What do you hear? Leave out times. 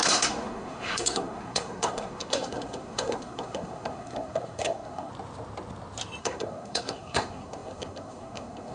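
Irregular small clicks, taps and knocks of motorcycle parts and hardware being handled and fitted by hand during assembly.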